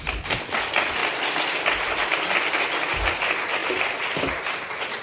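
Audience applauding, starting a moment in and tapering off near the end.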